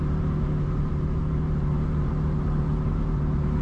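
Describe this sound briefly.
Rotary engine of a Mazda RX-7 FD3S, a freshly rebuilt streetported 13B with a Holset single turbo and straight-pipe exhaust, running on the road. It cruises steadily.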